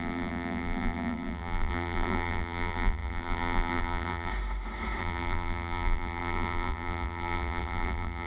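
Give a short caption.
Race car engine heard from inside the cockpit, running hard on track.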